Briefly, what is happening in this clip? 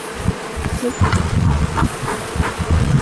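Honeybees buzzing around an open, well-populated hive during an inspection, with bees passing close to the microphone so the buzz swells and fades.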